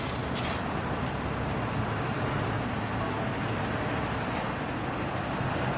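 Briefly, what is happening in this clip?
Flatbed tow truck's engine idling steadily, a continuous low hum, with road traffic passing and a few brief higher-pitched noises now and then.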